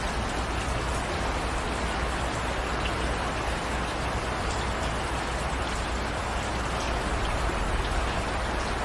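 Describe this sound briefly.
Steady rainfall: an even, unbroken hiss of falling drops.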